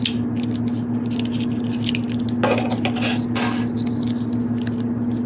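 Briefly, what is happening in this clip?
Hard plastic transforming Happy Meal toys clicking and snapping as their hinged parts are folded and rotated, with a few louder snaps and short plastic scrapes, over a steady low hum.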